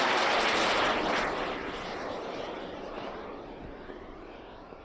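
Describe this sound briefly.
High-power rocket's K270 motor burning at launch: a loud hissing roar that fades steadily as the rocket climbs away.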